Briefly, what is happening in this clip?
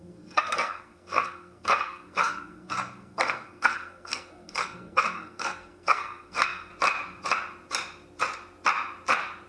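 Hand pepper mill grinding black pepper over a pan of pasta.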